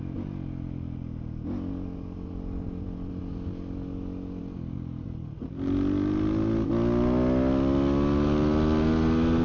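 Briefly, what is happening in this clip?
Kawasaki KLX 150 single-cylinder four-stroke engine, tuned without a bore-up and fitted with an aftermarket exhaust, pulling hard under acceleration. Its pitch climbs and drops back at each gear change.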